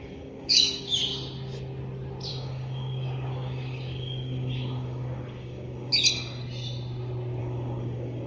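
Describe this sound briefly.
Songbirds chirping and trilling in short, repeated calls throughout, over a steady low hum that swells and eases.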